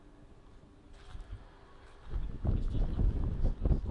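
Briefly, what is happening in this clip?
Wind buffeting the microphone.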